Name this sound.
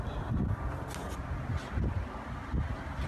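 handling noise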